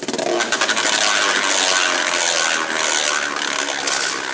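Two Beyblade Burst tops spinning in a plastic stadium: a steady whirring scrape of their tips on the stadium floor, with many fast clicks as they knock together.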